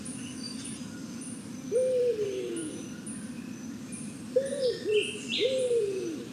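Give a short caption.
Scaly-naped pigeon cooing.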